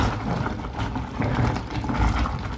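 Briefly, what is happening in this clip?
Tomato sauce with sliced sausages simmering in a saucepan while a spoon stirs it, a quiet, busy patter of small ticks from the bubbling sauce and the spoon moving through it.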